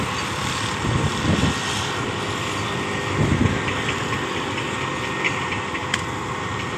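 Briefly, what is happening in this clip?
Truck-mounted concrete boom pump running, its truck engine driving the hydraulics as the boom is folded, with a steady whine over the engine.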